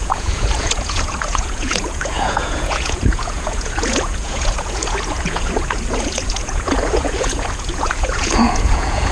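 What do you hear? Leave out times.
Kayak paddle strokes: the blades dipping and splashing in calm river water at an irregular pace, with drips and occasional sharp knocks.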